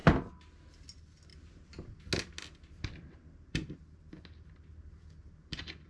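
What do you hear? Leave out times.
Small metal screws and parts from a disassembled transistor radio clicking and clinking as they are picked up and set down one at a time on a workbench.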